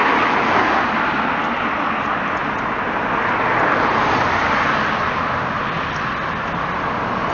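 Road traffic passing close by: a steady rush of tyre and engine noise from cars on the road.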